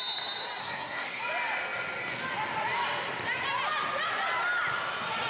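Volleyball rally in a large gym hall: athletic shoes squeaking repeatedly on the court floor and the ball struck a few times, over players' and spectators' voices. A high steady whistle tone ends in the first second.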